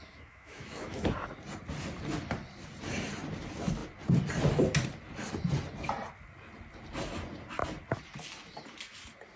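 Bull terrier nosing and pawing at a thick shaggy rug to bury a bone, making soft irregular rustling and scuffing. Two sharp clicks come close together near the end.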